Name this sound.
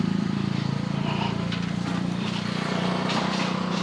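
pressure washer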